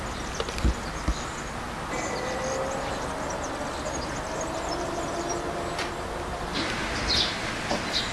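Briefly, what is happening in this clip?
Steady background hiss with a few faint clicks.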